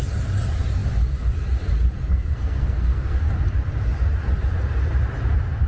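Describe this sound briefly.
Retro street tram running along its rails: a steady, loud low rumble from the wheels and running gear, with a faint click or two.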